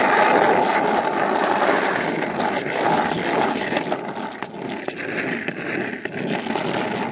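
Skateboard wheels rolling over cracked asphalt: a steady rolling rumble that eases slightly in the second half.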